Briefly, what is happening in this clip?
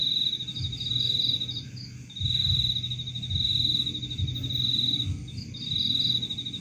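Insects chirping.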